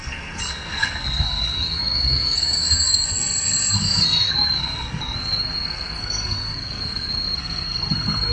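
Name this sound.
road traffic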